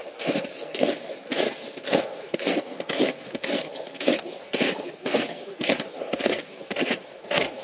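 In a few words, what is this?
footsteps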